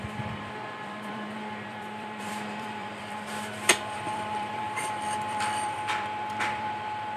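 Low, steady electrical hum with a thin higher tone over it. A single sharp click about four seconds in, then a few faint scuffs.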